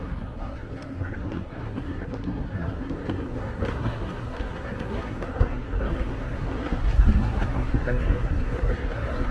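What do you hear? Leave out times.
City street ambience: scattered voices of passers-by over a steady wash of traffic and outdoor noise.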